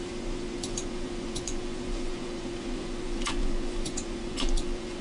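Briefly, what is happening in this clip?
Computer mouse clicking now and then, several clicks in quick pairs, over a steady electrical hum.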